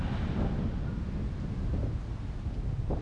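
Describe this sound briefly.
Wind buffeting the microphone.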